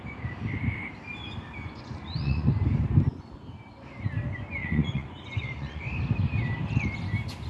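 Small songbirds chirping in short repeated calls, over low gusts of wind buffeting the microphone, strongest about two seconds in.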